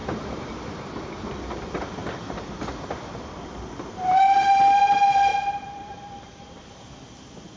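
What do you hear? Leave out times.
A narrow-gauge steam train runs past, its carriages rumbling and clattering over the rail joints.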